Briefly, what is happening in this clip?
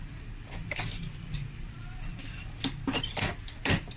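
Scattered light clicks and taps of hand tools and parts being handled while repairing a refrigerator door, irregular.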